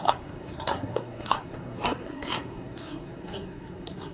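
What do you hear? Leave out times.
Close-miked chewing and biting of a fried-chicken tortilla wrap, with irregular crisp crunches and wet mouth clicks throughout.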